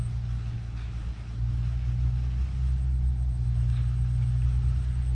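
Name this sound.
rumble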